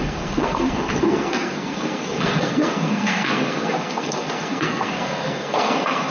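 Water dripping and splashing inside a sea cave, in irregular small drips and splashes.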